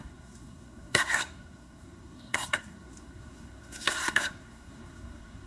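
A metal spoon scraping and clinking against the metal insert of an electric chocolate-melting pot while spooning melted chocolate over a banana on a stick, about every second and a half.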